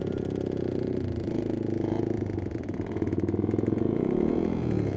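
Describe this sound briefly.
Two-stroke motorcycle engines, Yamaha RX King single-cylinders, running under way as the bikes ride in a group, the engine note rising and falling with the throttle.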